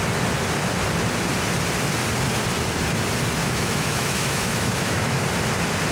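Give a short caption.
Sea surf breaking and foaming over rock ledges: a loud, steady rush of churning water.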